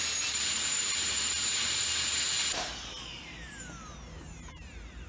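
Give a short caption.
High-speed dental handpiece spinning a bur to shape a composite filling on a front tooth.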